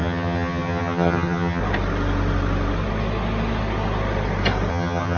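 Backhoe loader's diesel engine running steadily, with a brief louder low surge just under one and a half seconds in and a couple of light sharp clicks.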